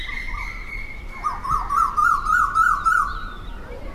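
Birds calling: a long steady whistled note, then a wavering call that rises and falls about six times, with short high chirps repeating above it.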